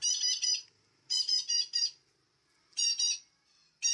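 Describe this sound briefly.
Bird-lure recording of betet kelapa parrot calls.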